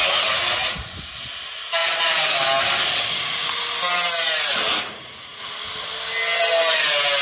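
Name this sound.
power tool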